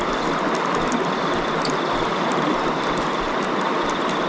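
Steady rush of river water running over rocks, unchanging throughout.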